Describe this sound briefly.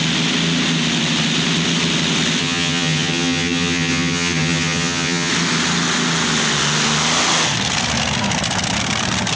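A pulling tractor's engine running flat out under load, holding a steady high note.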